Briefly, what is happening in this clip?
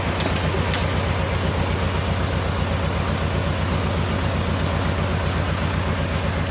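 A tractor's diesel engine idling steadily with an even low pulsing, with a few light knocks over it.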